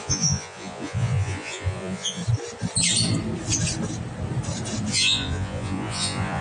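Lovebirds giving short, high, scratchy squeaks, about six of them a second or so apart, the loudest near the middle and about two-thirds of the way in, over a steady low hum.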